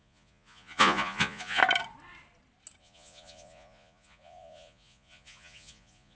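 Water poured from a small steel bowl, splashing and trickling into a plastic basket as chicken pieces are rinsed. About a second in, steel vessels knock together loudly and ring briefly.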